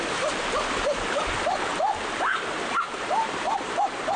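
A small animal's call repeated about three times a second, each call a short up-and-down yelp. The calls go higher in pitch in the middle and then settle back. Under them runs the steady rush of a shallow stream.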